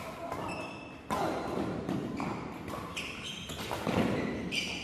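Badminton doubles rally: sharp racket strikes on the shuttlecock about once a second, mixed with short high squeaks of court shoes on the floor, echoing in a large hall.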